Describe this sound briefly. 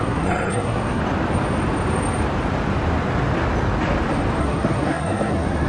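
Steady road traffic noise at a busy city junction.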